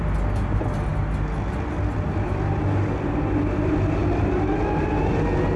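A motor running over a steady low rumble, its pitch rising slowly through the second half.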